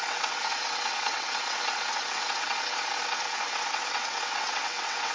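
Small metal lathe running steadily under power, its motor and gear drive making a constant whir with a steady tone, while the tool takes a facing cut across the end of brass stock.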